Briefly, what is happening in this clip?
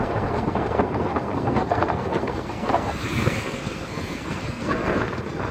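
Wind and rail noise from a moving passenger train, with an Indian Railways WAG-9 electric locomotive hauling freight wagons passing close by on the adjacent track.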